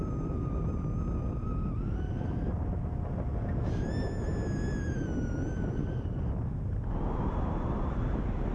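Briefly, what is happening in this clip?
Wind buffeting the microphone in a loud, steady rumble.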